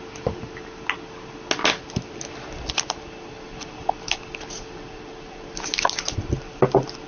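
Hard plastic trading-card holders being handled: scattered small clicks and taps, the sharpest about one and a half seconds in, and a flurry of light handling noise around five and a half seconds in, over a faint steady hum.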